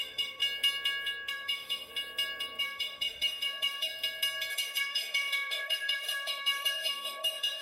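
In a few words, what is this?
crossing bell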